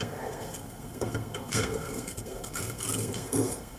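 Light clicks and clinks of metal parts being handled as a NAS motherboard is worked free of its sheet-metal chassis, with one sharper click about halfway through and a few small taps near the end.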